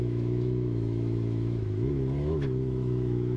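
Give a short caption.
Motorcycle engine heard from the rider's seat while riding, its pitch rising with the throttle and dropping back several times as he accelerates and eases off.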